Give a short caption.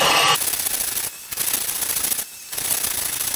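Hand hacksaw cutting a workpiece held in a bench vise: runs of rapid back-and-forth rasping strokes broken by short pauses.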